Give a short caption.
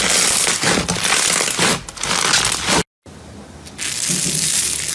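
Slime being squeezed and kneaded by hand.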